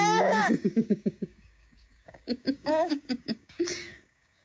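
Baby laughing in two bursts: a high rising squeal that breaks into quick giggles in the first second and a half, then another run of laughs from about two and a half to four seconds in.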